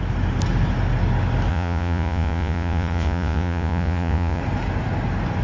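Semi-truck diesel engine idling, a steady low rumble.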